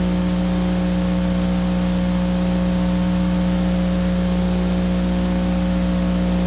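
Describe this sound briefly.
Steady electrical mains hum made of several unchanging tones, the strongest a low one, over faint hiss.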